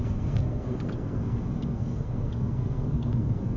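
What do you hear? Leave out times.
Suzuki Swift Sport's 1.6-litre naturally aspirated four-cylinder engine running under way, heard from inside the cabin.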